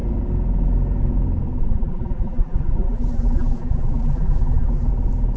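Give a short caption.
Toei city bus under way, heard from inside the cabin: the diesel engine revs climb and ease off several times over a heavy low road rumble.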